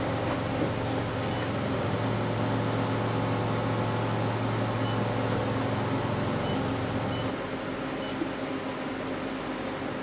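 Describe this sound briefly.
A portable cryolipolysis fat-freezing machine running with a steady hum.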